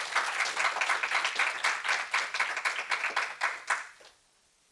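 Audience applauding at the close of a talk: dense clapping from many hands that dies away about four seconds in.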